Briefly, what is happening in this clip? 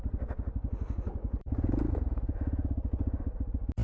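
Hero Xpulse 200 4V motorcycle engine running hard on a dirt trail, pulling at low speed.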